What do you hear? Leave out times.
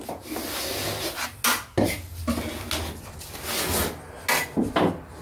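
A steel plastering knife scraping and knocking against plaster scraps and a drop sheet: several short, sharp scrapes and knocks with rubbing in between.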